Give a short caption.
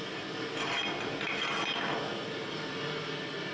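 Steel clinks and scrapes as a four-link suspension bar with a rod end is slid and worked into its bracket on the axle housing.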